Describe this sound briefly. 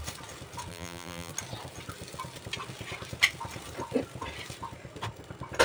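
Steel tongs clicking and knocking against a tawa while a paratha is turned on it.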